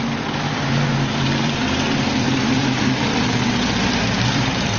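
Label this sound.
dragster engine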